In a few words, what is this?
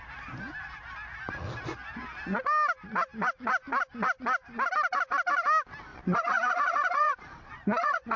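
goose call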